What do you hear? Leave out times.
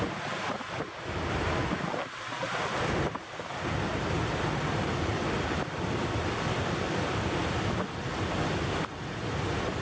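Steady rush of wind and water.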